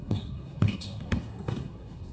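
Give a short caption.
A basketball bouncing on an outdoor hard court during a pickup game: a string of sharp thuds.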